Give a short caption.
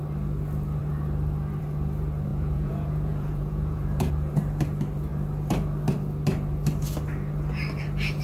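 Steady low hum of room background.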